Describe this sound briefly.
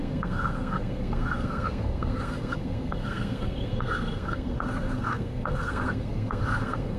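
Chalk scratching faintly on a blackboard in short, quick strokes as small circles are drawn, each stroke opening with a light tap of the chalk tip.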